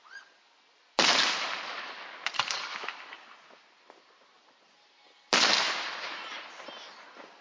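Aerial fireworks shells bursting overhead: two loud booms about four seconds apart, each trailing off in a long fading echo over about two seconds, with a few sharp crackles after the first.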